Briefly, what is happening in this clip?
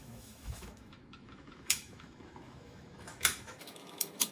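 Hand caulking gun laying a bead of sealant, with the joint wiped by a rag.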